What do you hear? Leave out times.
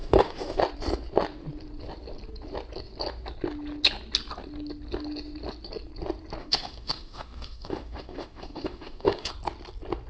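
Eating boneless chicken feet and cucumber: frequent, irregular crunchy bites and chewing.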